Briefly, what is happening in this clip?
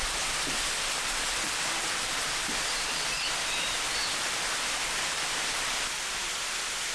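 A steady, even hiss of outdoor ambience.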